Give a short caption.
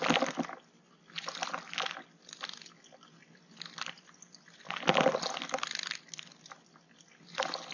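American goldfinches bathing in shallow water, beating their wings in it: repeated short bouts of splashing at irregular intervals.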